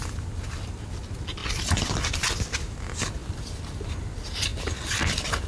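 A sticker sheet and its paper backing handled by hand: faint rustling with a few sharp crinkles, the clearest about two seconds and five seconds in.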